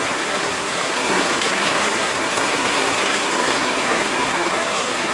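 Diesel locomotive hauling a work train, a steady, even rumble of engine and wheels on rails that swells slightly about one and a half seconds in.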